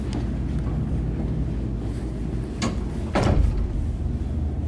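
A sharp click, then about half a second later a heavier thump, over a steady low hum of room noise.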